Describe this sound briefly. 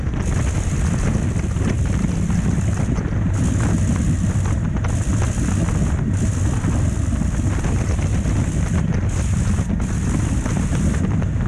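Engine of a Blériot XI-2 monoplane running loud and steady under heavy wind rush on the onboard microphone, as the aircraft comes in low and rolls out on landing.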